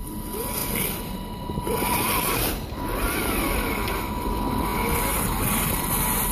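Electric motor and gear drivetrain of an Axial SCX10 scale RC crawler whining as it climbs a snow pile, the pitch rising and falling with the throttle.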